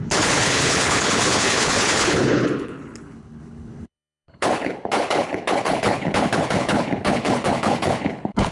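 Rapid gunfire from AR-style rifles fitted with a muzzle compensator. First comes a burst so loud it runs together into one continuous blast for about two seconds and then echoes away. After a brief gap of silence there is a quick string of sharp shots, about four or five a second for some four seconds, and a last single shot near the end.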